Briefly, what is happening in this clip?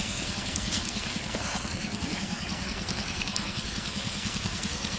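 Water pouring out of the open end of a 4-inch lay-flat plastic irrigation pipe into a shallow field channel, over the steady low beat of the diesel engine driving the pump.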